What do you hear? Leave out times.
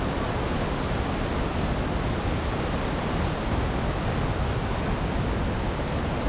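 Steady roar of rushing water from the Iguazu River's rapids and falls.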